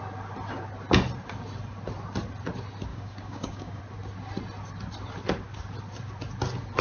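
Hands rolling and pressing baguette dough on baking paper: soft pats and paper rustling, with one sharp knock about half a second in and a few lighter taps later. A steady low hum runs underneath.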